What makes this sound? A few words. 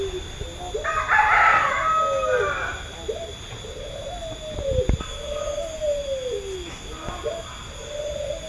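animal call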